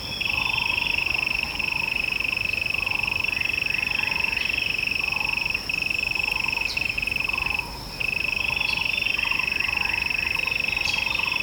birds and Insects sounds, in the woods
Zoom H2n MS+XY